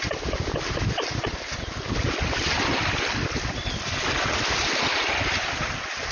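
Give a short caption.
Wind buffeting the microphone in steady gusts, with water sloshing and splashing as a person wades through ankle-deep seawater.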